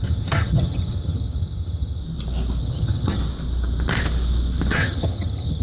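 Labrador retriever chewing and tearing at a black rubber chew toy. The toy gives off a handful of short sharp crunches and snaps, the loudest about four and a half seconds in.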